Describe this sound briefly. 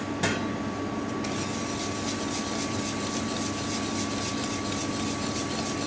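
Wire whisk stirring canelé batter in a stainless steel bowl, its wires rubbing and scraping against the metal in steady strokes with brighter scratchy spurts.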